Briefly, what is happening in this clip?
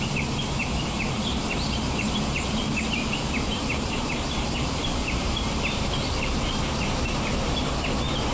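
Birds chirping over a steady hiss.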